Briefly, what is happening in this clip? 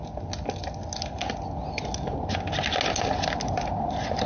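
Vinyl decal's clear transfer sheet being peeled slowly off its waxy backing paper, giving irregular crackling and ticking with paper crinkling, a few crackles louder than the rest.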